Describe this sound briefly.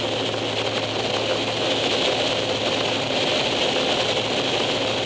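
Air Tractor 402B's Pratt & Whitney PT6A turboprop engine and propeller running steadily in flight, heard on board during the approach to land.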